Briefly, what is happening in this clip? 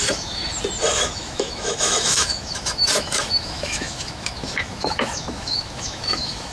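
Drawknife pulled in short scraping strokes along a length of branch clamped in a wooden shave horse, shaving off wood.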